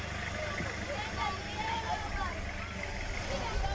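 Toyota pickup's engine running steadily as the truck drives off, with several people's voices talking over it.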